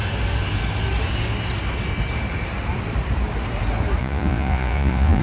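Outdoor street ambience: a steady low rumble that swells to its loudest about five seconds in, with faint voices in the background.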